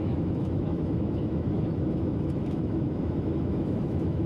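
Steady, low-pitched noise of jet engines and rushing air heard inside an airliner's cabin while the plane descends on approach.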